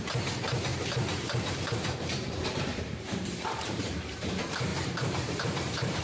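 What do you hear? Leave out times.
Automatic plastic card punching and sorting machine running: a steady low mechanical rumble with continuous rapid clattering and clicking.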